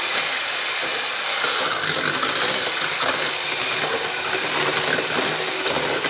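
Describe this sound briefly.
Electric hand mixer beating raw eggs in a stainless steel bowl: a loud motor whine that dips in pitch a few times.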